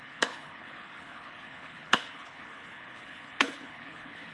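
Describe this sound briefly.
Fiskars X27 splitting axe chopping firewood rounds held upright in a tire.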